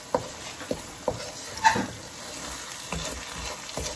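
A wooden spoon stirring thick masala gravy and small aubergines in a nonstick wok, with a quiet frying sizzle and a few light, irregular knocks and scrapes of the spoon against the pan.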